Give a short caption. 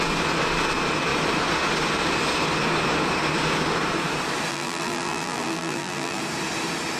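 Jet engines of a Japan Airlines Boeing 787 at takeoff power as it climbs away, a loud deep rumble.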